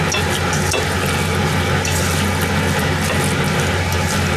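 Wooden spatula and then a hand stirring raw minced meat and chopped onion in a stainless-steel bowl. There are a few light knocks of the spatula on the metal in the first second, over a steady low hum and hiss.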